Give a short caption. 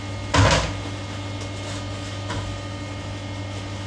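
Gloved hands wiping and scrubbing a plastic toilet lid and seat, with rubbing and scattered knocks of the plastic.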